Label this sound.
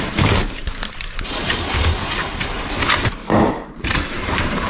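aerosol spray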